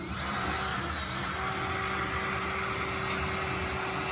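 Cordless drill spinning a dryer-vent cleaning rod and brush inside a wall duct. The motor winds up in pitch over the first half-second, then holds a steady whine over a broad hiss as the brush works its way around a 90-degree bend in the duct.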